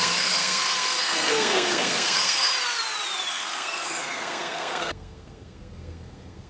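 Lamello Zeta P2 joiner's motor spinning up with a rising whine as it cuts a slot for a hidden connector in a cabinet panel, dipping in pitch briefly, rising again, then winding down with a long falling whine. The sound cuts off abruptly about five seconds in.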